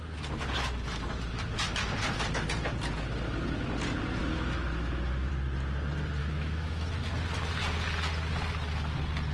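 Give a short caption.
Land Rover Series 1 running a swapped-in Td5 five-cylinder turbodiesel, driving off-road with the engine pulling steadily and growing louder as it comes close.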